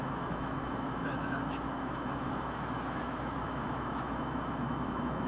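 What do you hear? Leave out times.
Steady engine and road noise inside a moving car.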